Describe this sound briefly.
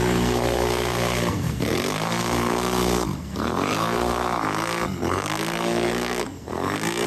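ATV engines revving hard and repeatedly in a mud race.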